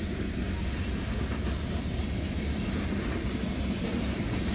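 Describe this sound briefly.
Freight cars of a mixed freight train rolling past at track side: a steady rumble of steel wheels on rail with the clickety-clack of wheels over rail joints.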